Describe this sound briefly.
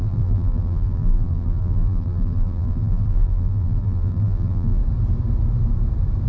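Steady low rumble of a car on the move, engine and road noise as picked up by a dash cam inside the car, with faint ticks here and there.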